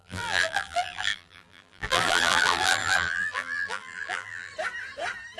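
People laughing, with a loud harsh burst of noise about one and a half seconds in that lasts about a second, then a run of short laughing bursts.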